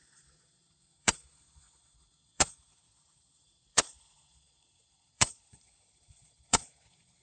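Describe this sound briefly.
Roman candle firework firing shot after shot.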